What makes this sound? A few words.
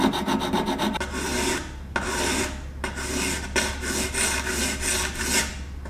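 hand file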